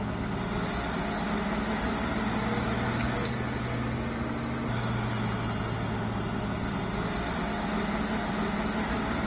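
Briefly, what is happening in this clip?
Heavy diesel earthmoving machinery running steadily.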